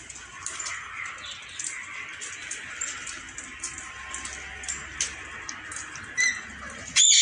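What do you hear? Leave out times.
Indian ringneck parakeets calling: scattered short chirps and clicks.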